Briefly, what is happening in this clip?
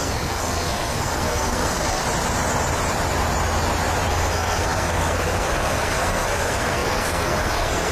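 Natural forest ambience: a steady background hiss with faint insect noise.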